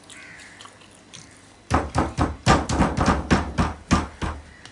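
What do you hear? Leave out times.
Fingers mixing rice against a steel plate, faint scattered clicks and squishes.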